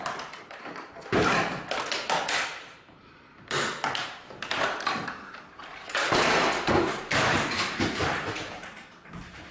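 A plastic quadcopter drone being bashed and ground against a wooden tabletop: several bouts of hard thuds, knocks and scraping with short pauses between them.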